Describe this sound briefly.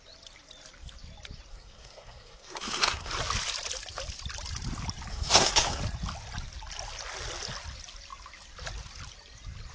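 Water splashing and trickling in uneven surges.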